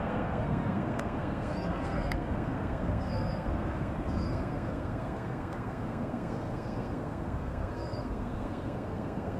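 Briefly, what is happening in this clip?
Rolls-Royce Trent 900 turbofans of a Qantas Airbus A380 at climb power just after takeoff: a deep, steady jet rumble that slowly fades as the aircraft climbs away.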